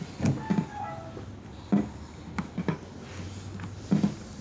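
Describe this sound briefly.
Homemade glue slime being pressed and kneaded by fingers on a wooden surface, giving off irregular sharp clicks and pops, about a dozen scattered through.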